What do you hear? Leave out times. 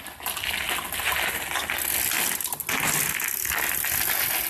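Full-suspension mountain bike rolling over gravel, the tyres crunching the stones, with frequent short knocks and clatters as the bike is hopped and its wheels come down.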